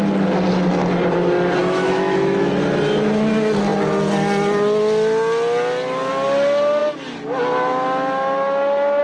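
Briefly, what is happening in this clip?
Ford Cosworth 90° V8 of a historic Formula 1 car accelerating hard through the gears, its pitch climbing in each gear and dropping sharply at each upshift, several times over.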